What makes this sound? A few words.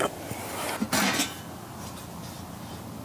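tableware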